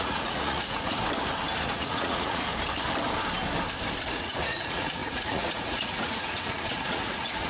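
Steady din of factory machinery running, a dense even mechanical noise with faint small ticks over it.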